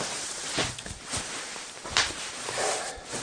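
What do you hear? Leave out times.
The shell fabric of a Rab Ascent 900 down sleeping bag rustling and swishing as it is unrolled and smoothed flat across a wooden table by hand, with scattered crinkles and a few sharper rustles.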